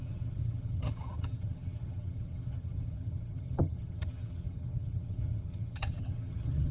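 A knife and cake server clink against china plates a few times as cake is cut and served, over a steady low hum.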